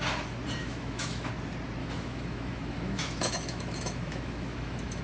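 Dishes clinking and knocking on a kitchen counter as a white ceramic serving bowl is set down, a few separate knocks with the sharpest about three seconds in, over a steady low hum.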